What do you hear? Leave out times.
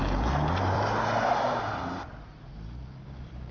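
Small car drifting on snow: the engine revs hard while the spinning, sliding tyres hiss on the snow.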